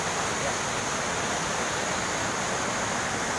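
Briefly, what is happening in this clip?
Small waterfall's falling water, a steady, even rushing noise with no breaks.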